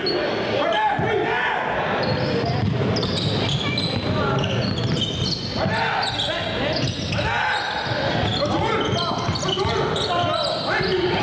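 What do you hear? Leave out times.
Basketball bouncing on a hardwood gym floor during a game, with players' and spectators' voices carrying through the hall and short, sharp knocks scattered throughout.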